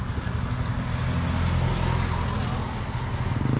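A motor vehicle's engine running close by, a low rumble that grows louder near the end.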